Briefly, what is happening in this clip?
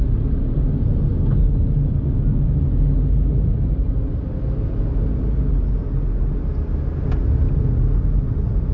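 Onboard driving sound of a Daihatsu Mira Tocot kei car with its 658 cc three-cylinder engine: a steady low rumble of engine and tyre noise on the road, with now and then a faint tick.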